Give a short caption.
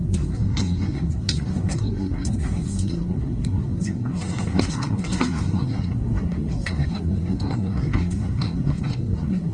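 Close-up mouth sounds of eating corn on the cob: kernels bitten off the cob and chewed, with many small wet clicks and crunches, over a steady low hum.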